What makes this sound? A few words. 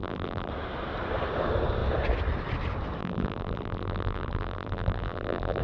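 surf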